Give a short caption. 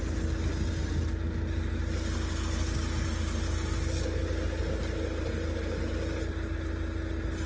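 High-pressure water jet hissing as it sprays onto the underside of a vacuum truck's steel tank, over an engine running steadily at a constant pitch.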